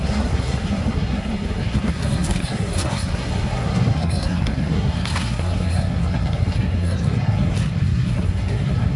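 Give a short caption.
Adventure motorcycle engine running steadily while being ridden.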